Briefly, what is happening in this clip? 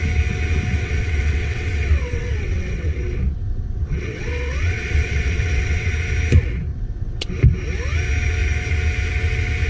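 A 42 mm BLDC gearmotor with a bevel-gear reducer running with a steady electric whine.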